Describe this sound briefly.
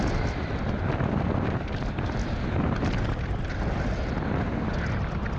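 Wind buffeting the microphone of a hood-mounted action camera on a moving pickup truck, over steady road and engine noise.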